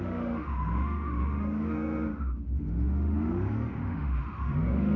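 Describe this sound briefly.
Car engine revving up and down again and again with tires squealing: a car spinning donuts, its rear tires burning into smoke.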